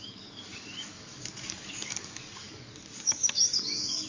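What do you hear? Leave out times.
Birds chirping in the background.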